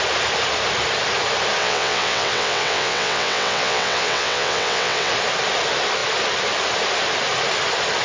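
Steady rush of a river flowing over a shallow, rippling stretch, an even hiss-like noise with no change in level.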